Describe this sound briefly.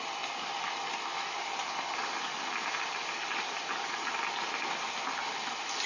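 A pot of broth boiling hard on a gas stove: a steady bubbling and hiss, with a few sharp clicks scattered through it.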